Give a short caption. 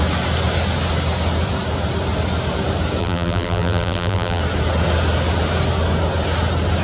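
Steady low rumble with an even hiss over it.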